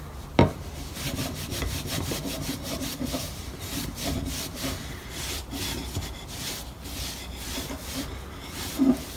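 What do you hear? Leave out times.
Cloth rubbing briskly back and forth along a waxed wooden hammer handle, buffing the wax finish.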